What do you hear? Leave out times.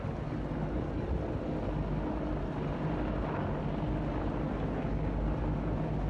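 Military helicopters flying overhead in formation: a steady low drone of rotors and engines, with wind on the microphone.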